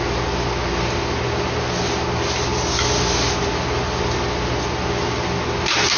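Steady low room hum, then near the end two quick sharp crinkles or knocks a fraction of a second apart as a hand picks up food from the table.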